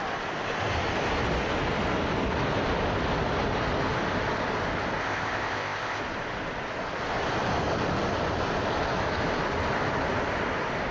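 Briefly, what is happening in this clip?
Small waves breaking and washing up a sandy beach.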